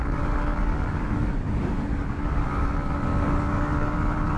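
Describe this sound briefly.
Motorcycle being ridden at road speed, heard from a camera on the rider: loud wind rush on the microphone over a steady engine note that shifts in pitch several times.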